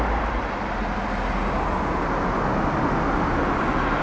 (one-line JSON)
{"title": "Meljska cesta, Maribor, Slovenia - corners for one minute", "date": "2012-08-20 18:59:00", "description": "one minute for this corner: Meljska cesta", "latitude": "46.56", "longitude": "15.66", "altitude": "269", "timezone": "Europe/Ljubljana"}